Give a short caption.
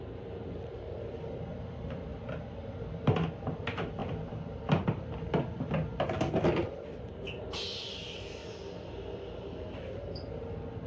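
Long Island Rail Road M7 electric railcar heard from inside its restroom: a steady hum with a constant tone, broken by irregular clusters of clanks and rattles.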